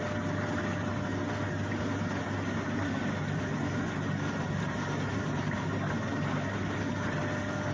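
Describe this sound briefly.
Soybean washing machine running steadily, its drive motor humming with a few constant tones over the even noise of the churning tub.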